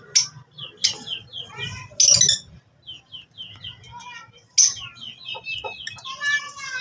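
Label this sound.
lovebird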